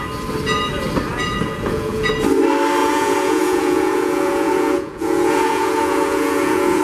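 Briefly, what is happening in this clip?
Strasburg Rail Road No. 89, a 2-6-0 steam locomotive, chuffing as it pulls away with a train and passes close by, its exhaust beats growing louder.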